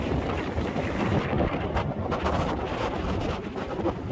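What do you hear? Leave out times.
Gale-force wind blowing hard across the microphone, over large lake waves breaking on the shore; a loud, continuous, gusting rush of noise.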